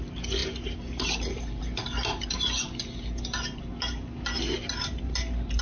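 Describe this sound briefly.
Metal spoon clinking and scraping against a small stainless steel bowl as food is scooped and eaten: a string of irregular light clicks over a low steady hum.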